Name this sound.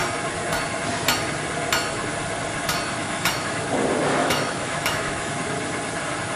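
clicks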